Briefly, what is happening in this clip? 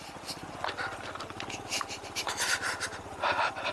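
Single-cylinder motorcycle engine running at low speed on a rough, broken mountain track.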